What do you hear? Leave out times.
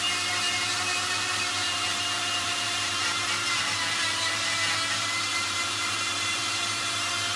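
Electric die grinder with a ball-shaped mounted stone grinding the inlet port of a cast-iron classic Mini A-series cylinder head.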